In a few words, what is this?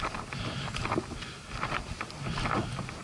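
footsteps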